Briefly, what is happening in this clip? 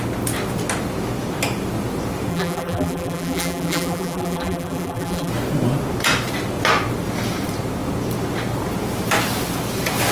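Scattered light clicks and knocks of a graphics card being pushed and worked into a PCIe slot.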